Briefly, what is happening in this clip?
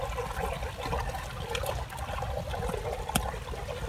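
Muddy water trickling and sloshing as hands dig in wet mud beside a drain pipe, with scattered soft clicks.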